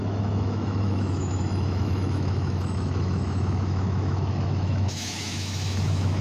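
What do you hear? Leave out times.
A heavy vehicle's engine runs with a steady low drone.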